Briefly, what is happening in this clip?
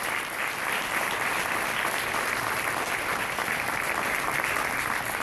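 Audience applauding steadily, a dense run of many hands clapping.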